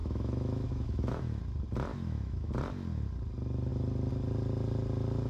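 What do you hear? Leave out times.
Motorcycle engine running.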